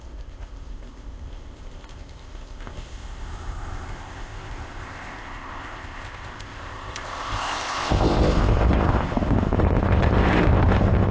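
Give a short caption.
A car driving on a highway.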